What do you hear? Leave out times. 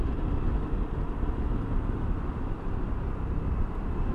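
Steady riding noise of a 2015 Honda PCX150 scooter: its single-cylinder engine running under a continuous rumble of wind and road noise.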